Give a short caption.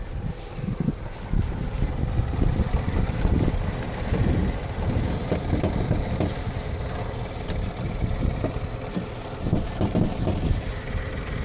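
Skoda Fabia 1.2 HTP three-cylinder petrol engine idling steadily. For the first two-thirds it is mixed with heavy rumble and knocks from the phone being handled.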